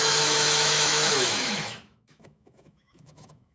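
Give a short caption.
Small electric motor driving a belt-driven test rig for a 3D-printed clutch, running with a steady high whine.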